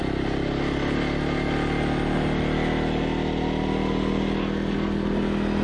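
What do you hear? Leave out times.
CFMoto ATV engine running under way at a fairly steady speed, its pitch shifting now and then.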